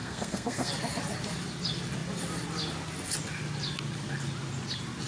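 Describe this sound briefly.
Chickens clucking and calling from a poultry yard, many short high calls repeating throughout.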